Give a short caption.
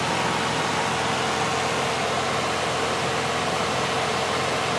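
Cabin noise of a Cessna 177RG Cardinal in flight: the 200 hp Lycoming IO-360 four-cylinder engine and propeller drone steadily under a heavy wash of airflow noise, heard from inside the cockpit.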